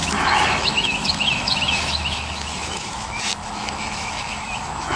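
Small birds chirping repeatedly in the background, over the rustle of dry garlic stalks being handled and braided, loudest about half a second in.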